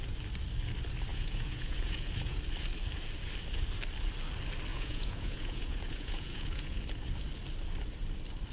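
Mountain bike tyres rolling and crackling over a packed dirt path, under a steady low rumble of wind buffeting the handlebar-mounted action camera's microphone, with occasional small clicks.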